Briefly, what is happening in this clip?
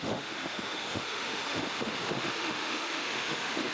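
Miniature live-steam locomotive and its riding cars running on a raised track: a steady rumble and clatter of small wheels on the rails, with wind on the microphone.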